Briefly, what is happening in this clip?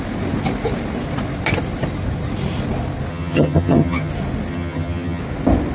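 A few light knocks and clicks on a wooden tabletop while raisins are being handled.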